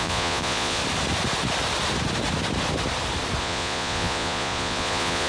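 Heavy rain pouring down steadily in a storm, with gusts of wind rumbling on the microphone, strongest about one to two and a half seconds in.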